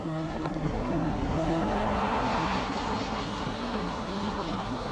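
Electric bike riding on a rain-wet road: a steady hiss of tyres and wind with a low, even hum from the bike. About two seconds in, a wash of road noise swells and fades, like a car passing on the wet pavement.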